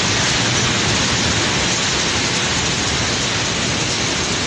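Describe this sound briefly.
Super-typhoon wind and driving rain: a steady, loud hiss of heavy rain in the wind.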